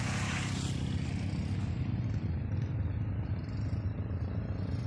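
Off-road vehicle engine running steadily, with a loud hiss of water spray in about the first second as an enduro motorcycle splashes through a muddy puddle.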